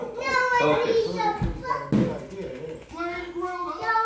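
Young children's voices chattering and calling out, with one sharp knock about halfway through.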